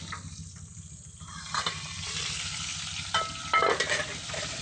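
Chicken frying in a pan of hot oil, a steady sizzle that grows stronger about two seconds in. A few sharp metallic clinks come about three to four seconds in, the loudest ringing briefly.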